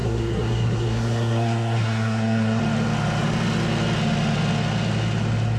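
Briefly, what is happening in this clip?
Commercial zero-turn lawn mower running at working speed while mowing grass: a steady engine drone.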